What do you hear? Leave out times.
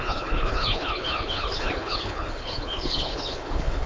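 Birds calling in repeated short series of notes over a background hiss.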